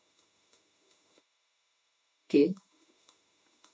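A few faint, scattered clicks of a stylus tapping a tablet screen while handwriting, with one short spoken syllable just past the middle.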